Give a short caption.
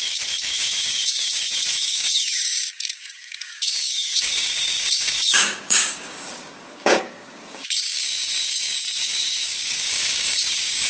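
Angle grinder working on the steel tube of a car shock absorber: a steady hiss with a high whine that wavers as the disc bears on the metal.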